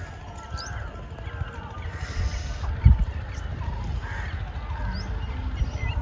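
Birds chirping and calling over a low rumble of wind on the microphone, with a single dull thump about three seconds in.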